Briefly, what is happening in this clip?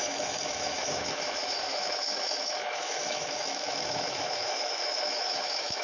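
Wood lathe running steadily while a chisel cuts into the spinning guava root.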